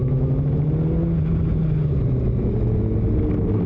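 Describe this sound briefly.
Racing sport bike engine recorded from a camera mounted on the bike at speed, its note climbing and dropping over and over through gear changes and corners, under a heavy, loud rush of wind noise.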